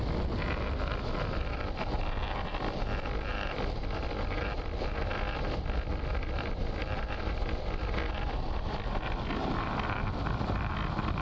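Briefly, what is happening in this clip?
Wind buffeting the microphone at speed, mixed with the steady rumble of longboard wheels rolling on asphalt.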